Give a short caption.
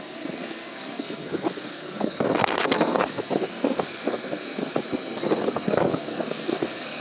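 Cessna 172 light aircraft taxiing closer.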